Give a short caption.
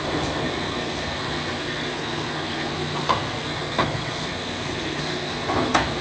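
Poreba TPK90 engine lathe running with its large four-jaw chuck spinning: a steady mechanical hum with steady tones from the headstock drive.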